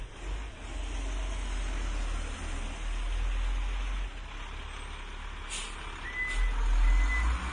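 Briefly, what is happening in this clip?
Urban road traffic with heavy vehicles and a low engine rumble.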